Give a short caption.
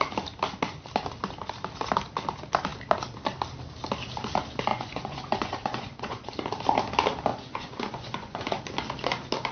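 Plastic spoons stirring thick, sticky glue mixtures for slime in small plastic tubs: a quick, irregular run of clicks and taps of spoon against plastic.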